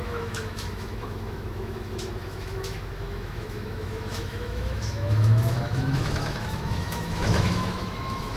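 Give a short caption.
MAN Lion's City Hybrid bus heard from inside, its electric drive whining.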